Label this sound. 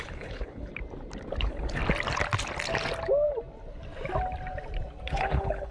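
splash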